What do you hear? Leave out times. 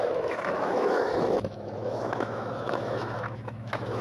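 Small hard wheels rolling and grinding across a concrete skate bowl, with a rough rolling noise that swells and fades, scattered clicks and knocks, and a steady low hum in two stretches.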